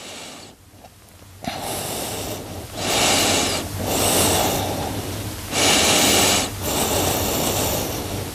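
A woman breathing deeply and audibly, held in a yoga stretch: faint at first, then from about two seconds in a run of about six loud, breathy in- and out-breaths, each a second or two long.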